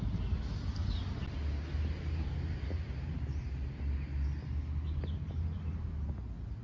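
Outdoor ambience: a steady low rumble, with birds chirping now and then and a few light footsteps on stone steps.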